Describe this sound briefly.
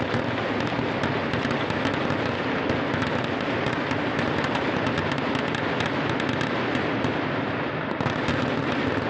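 Aerial fireworks display.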